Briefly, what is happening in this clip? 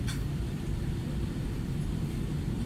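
Airliner cabin noise inside an Airbus A320-200 taxiing: a steady low rumble from the engines at taxi power and the rolling airframe, with faint hum tones that drift a little in pitch.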